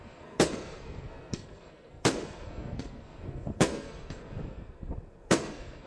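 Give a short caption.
Lesli Thunderblock 16 firework battery (20 mm, 16 shots) firing its shots in sequence.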